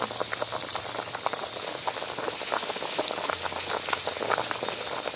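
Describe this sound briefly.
Pot of water at a rolling boil with whole custard apples in it: dense bubbling and popping.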